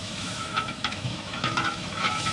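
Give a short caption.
A long metal ladle stirring and scraping around a large aluminium degh with irregular clinks, while the onion-and-spice masala sizzles in hot ghee and gives off steam.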